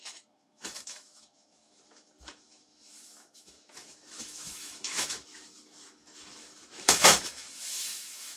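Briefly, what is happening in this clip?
A large cardboard shipping carton being opened and a boxed model-airplane kit pulled out of it: cardboard scraping, rustling and knocking.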